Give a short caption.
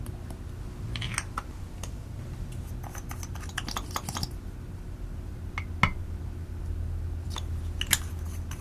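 Small plastic makeup jars and compacts clicking and tapping against a glass dish.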